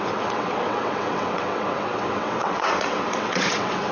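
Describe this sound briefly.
Light plastic clicks from a small phone being handled.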